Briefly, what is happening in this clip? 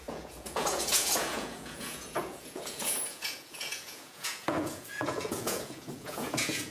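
Steel swords clashing in a choreographed stage fight.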